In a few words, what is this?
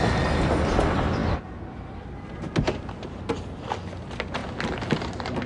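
rumble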